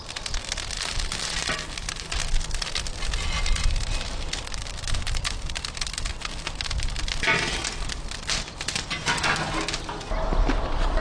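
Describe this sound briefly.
Burning coals crackling, with clicks and scrapes as they are stirred with a metal poker in a grill-stove's firebox.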